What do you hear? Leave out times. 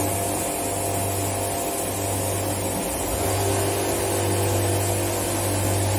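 Steady drone of plastic-processing machinery with a strong low hum.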